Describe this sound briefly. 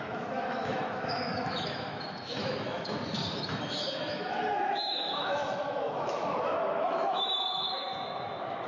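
Basketball being dribbled on a hardwood gym floor during live play, with sharp bounces, running footsteps and short high sneaker squeaks, and players calling out. The sound echoes around a large gym hall.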